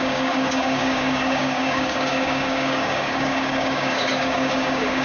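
Fishing boat's engine running steadily with a regular low throb, over the splashing of a netful of fish thrashing at the surface as the set net is hauled.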